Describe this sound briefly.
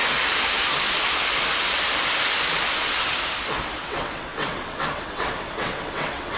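Ex-SNCF 141R steam locomotive (a 2-8-2) letting off a loud hiss of steam.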